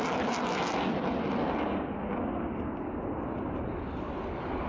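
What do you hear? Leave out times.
HAL Tejas fighter's GE F404 turbofan jet engine during a display flight, a loud, steady rush of jet noise.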